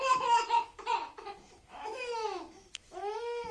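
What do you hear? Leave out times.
People laughing in quick choppy bursts while playing with a crawling baby.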